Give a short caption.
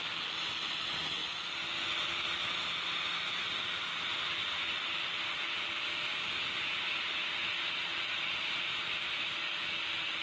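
Electric angle grinder with a sandpaper wheel running steadily against the metal soleplate of a clothes iron, sanding off the burnt-on black residue: a continuous grinding hiss over a steady motor whine.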